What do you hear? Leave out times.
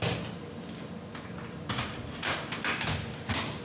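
A door being handled: about seven irregular sharp knocks and clicks.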